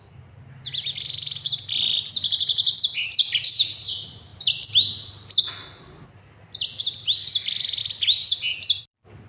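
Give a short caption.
Caged sanger, a small canary-like finch, singing in long rolling phrases of rapid, high, clear twittering notes. The phrases are broken by short pauses.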